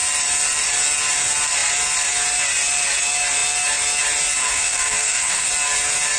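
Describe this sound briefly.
Battery-powered electric lint remover (fabric shaver) running steadily, its blades shaving the bobbles off a wool coat's pilled surface: an even motor hum with a hiss.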